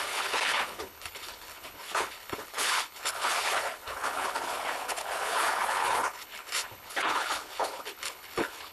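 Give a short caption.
Old linoleum flooring being pulled up and handled by hand: irregular scraping, crackling and tearing of the stiff sheet, with a few sharp knocks.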